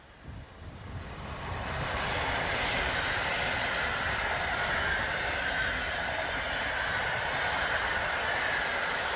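Express passenger train hauled by a PKP Class EP09 electric locomotive passing close at about 91 km/h: a rushing noise of wheels on rail that builds over the first two seconds, holds steady for about eight seconds as the coaches go by, and fades near the end as the last coach passes.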